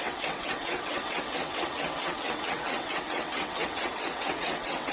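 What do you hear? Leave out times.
Electric chaff cutter chopping green fodder.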